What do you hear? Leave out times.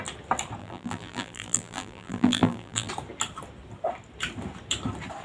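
Close-up eating by hand: fingers scraping and pressing rice against a steel plate, mixed with wet lip smacks and chewing. Many short clicks and smacks come at irregular intervals.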